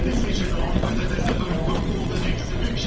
Irish Ferries, Ireland - The Sunken Hum Broadcast 279 - Ferry to France - 6 October 2013
Taking the ferry from Rosslare to Cherbourg.